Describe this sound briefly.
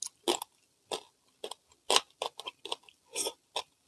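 Close-miked eating sounds: a person chewing and crunching food.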